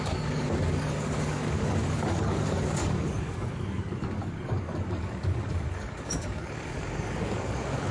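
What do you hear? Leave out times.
Mack LR garbage truck with a Heil Formula 4060 rear loader, its diesel engine running with a steady drone that drops and picks up again a couple of times. Sharp knocks are scattered through it.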